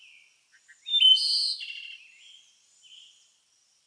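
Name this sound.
bird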